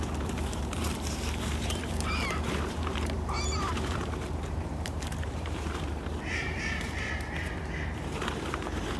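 Gulls calling: a few short, sliding cries about two and a half seconds in, then a longer call about six and a half seconds in. A low steady hum runs underneath.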